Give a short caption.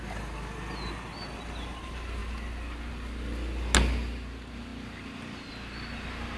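Low rumble of road traffic.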